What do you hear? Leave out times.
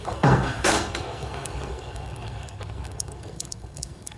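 Dry stalks and firewood being fed into the firebox of a wood-fired brick stove.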